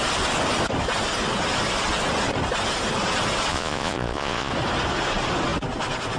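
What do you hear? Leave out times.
Loud, harsh, digitally distorted noise covering every pitch at once, with no clear tones and a few brief dips.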